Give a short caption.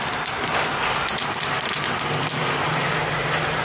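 Podocarpus foliage burning under a handheld butane torch: the torch's jet hisses steadily while the burning leaves crackle and pop.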